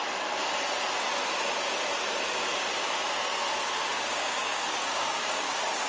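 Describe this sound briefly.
LL-306 (X500) robot vacuum cleaner running, a steady motor whir that swells gently now and then as it moves about.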